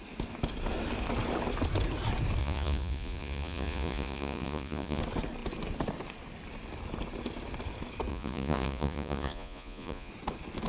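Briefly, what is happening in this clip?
YT Jeffsy full-suspension mountain bike ridden fast down a rough, bumpy trail: tyres rolling over dirt and stones and the bike rattling over the bumps.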